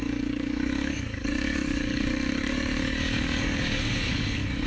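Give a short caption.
Honda TRX400EX quad's single-cylinder four-stroke engine running under throttle while riding, the revs rising and falling.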